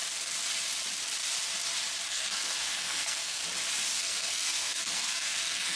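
Sliced green beans, tomato and onion sizzling in a nonstick wok while a silicone spatula stirs them: a steady frying hiss that grows a little louder in the second half.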